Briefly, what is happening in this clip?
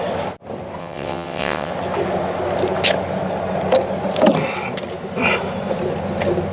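A vehicle engine running steadily with a low hum, and a few scattered knocks and clunks from objects being handled and loaded.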